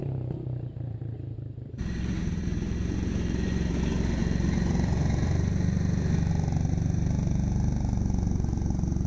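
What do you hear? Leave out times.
Four-wheeler (ATV) engine running and revving, its pitch rising and falling again and again as the rider throttles up and eases off.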